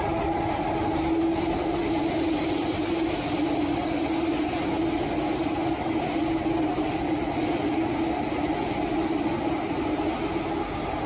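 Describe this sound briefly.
Inside a Kawasaki–CRRC Sifang CT251 metro train car on the move: the steady rumble of the running train.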